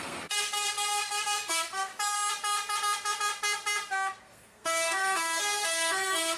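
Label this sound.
bus horn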